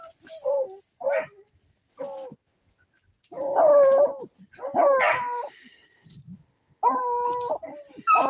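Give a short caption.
Hunting dog baying at the mouth of a burrow where a paca has gone to ground: a run of short high barks.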